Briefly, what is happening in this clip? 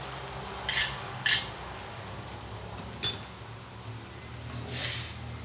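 Metal spatula knocking and scraping against a steel wok while rice-vermicelli noodles are stir-fried, with a faint sizzle underneath.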